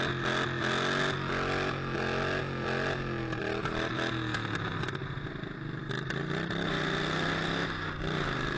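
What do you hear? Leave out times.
Derby car's engine heard from inside the car, revving up and down repeatedly as it drives, with dense rattling and knocking throughout.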